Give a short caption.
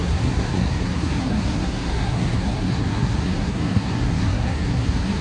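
Hot volcanic mudflow (lahar) rushing down a river channel: a steady, loud rushing noise, heaviest in the low end.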